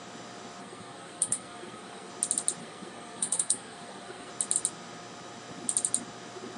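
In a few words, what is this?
computer mouse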